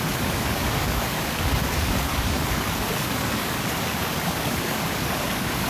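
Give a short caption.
Scottish Highland burn flowing steadily, a constant rush of water.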